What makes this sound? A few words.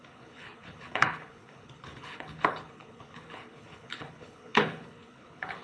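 knife chopping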